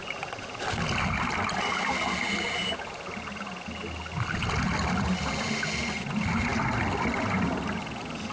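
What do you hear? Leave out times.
Underwater water noise.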